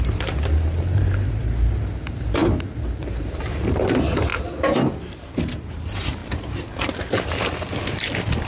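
Driver's door of a 1985 Chevrolet Camaro being unlatched and swung open with a few sharp clunks around the middle, followed by keys jangling and small clicks as someone gets into the seat.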